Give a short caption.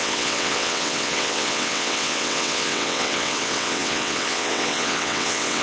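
Handheld hair dryer blowing steadily at close range onto hair.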